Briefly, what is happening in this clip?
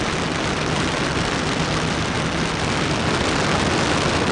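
S650 hexacopter's six electric motors and propellers running in flight: a steady hum over a dense rushing noise, heard from a keychain camera mounted under the battery, right beside the propellers.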